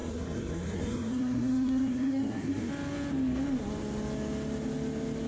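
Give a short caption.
In-cabin sound of a Puma GTB race car's Chevrolet straight-six engine under full throttle.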